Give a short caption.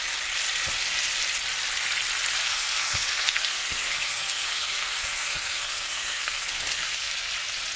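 Marinated chicken pieces sizzling steadily in hot oil in a nonstick frying pan, with a few soft knocks of metal tongs against the pan.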